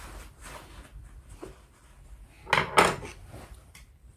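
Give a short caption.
Paper towel wiping and rubbing over a slate clock case in a series of soft strokes.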